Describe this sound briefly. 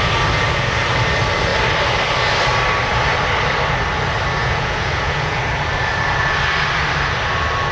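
Boeing 767-300's jet engines during the landing rollout.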